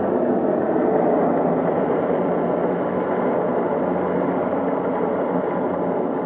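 Trail cable car's pulley wheels running steadily along the steel cable as the empty car travels away across the river, heard through the cable and its anchor.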